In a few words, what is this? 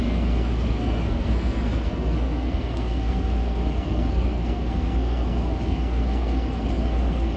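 room hum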